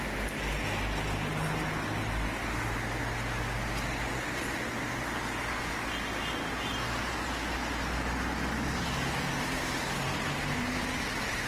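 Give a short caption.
Outdoor street noise.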